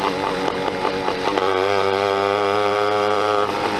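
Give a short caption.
Two-stroke 80cc motorized-bicycle kit engine running on the move, loud and rasping through a snapped exhaust.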